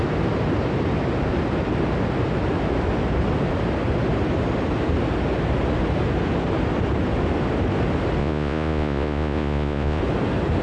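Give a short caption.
Steady rush of river water pouring over a low weir.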